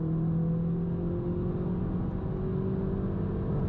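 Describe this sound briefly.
Turbocharged 2.0-litre four-cylinder of an Audi A1 40 TFSI under full-throttle acceleration, heard from inside the cabin.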